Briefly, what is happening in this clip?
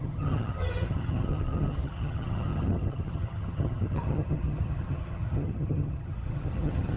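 Heavy mining machinery at work: the big diesel engine of an ore haul truck runs with a steady deep drone. Over it come whines that rise and fall in pitch, a few chirps, and bursts of clanking and rattling from the loading rope shovel and its load.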